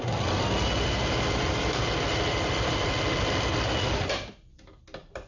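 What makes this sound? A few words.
sewing machine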